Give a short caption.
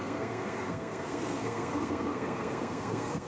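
Seibu 001 series Laview limited express passing close by: steady wheel-on-rail running noise.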